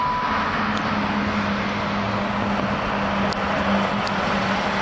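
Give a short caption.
Fire engine siren winding slowly down in pitch with two brief rises, the long coast-down of a mechanical Q-type siren. After a cut comes a stretch of rushing traffic and engine noise with a short steady high tone and a steady low hum.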